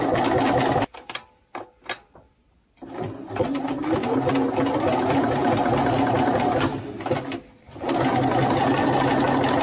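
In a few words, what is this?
sewing machine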